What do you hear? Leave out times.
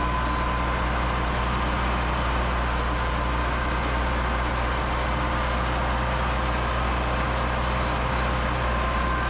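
U650 tractor's four-cylinder diesel engine running steadily under load, with a steady high whine alongside the low engine hum.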